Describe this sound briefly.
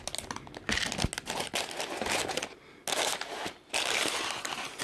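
Paper burger wrapper crinkling and rustling and a cardboard burger box being opened and handled, with irregular crackles and sharp clicks.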